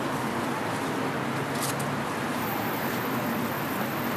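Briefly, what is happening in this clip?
Steady outdoor street ambience with a hum of traffic, over which a few soft clicks and crinkles come from a plastic-wrapped cardboard box being handled.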